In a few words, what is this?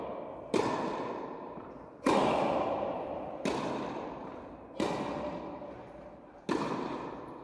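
tennis ball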